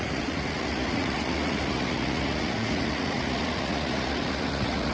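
Steady, loud rush of water from Montmorency Falls, heard close to the base of the falls.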